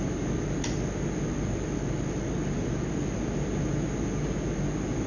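Steady hum and hiss of room background noise, like a fan or air-conditioning, with a faint high-pitched whine throughout and a single faint click about half a second in.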